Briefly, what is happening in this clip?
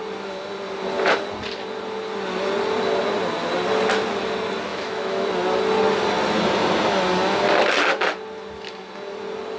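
Upright vacuum cleaner running with its brushroll over a rug.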